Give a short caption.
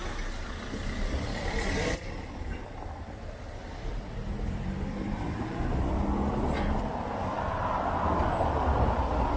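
Street traffic on a wet road: a car drives past close by.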